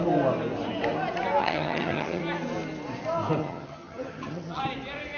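Boys' voices shouting and calling across a football pitch during play, overlapping and not clearly intelligible, with louder high-pitched shouts near the end.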